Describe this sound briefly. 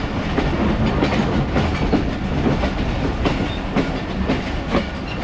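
Passenger train coach running at speed, heard from its open side: a steady rumble and rush of wind with the wheels clicking over rail joints.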